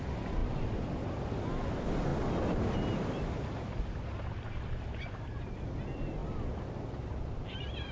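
Sea waves washing on the shore, swelling about two and a half seconds in, with a few short bird calls scattered through.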